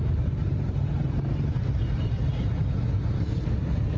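Hot oil sizzling as battered fish roe and fish pieces deep-fry in a large shallow street-stall karahi, over a loud, steady low rumble.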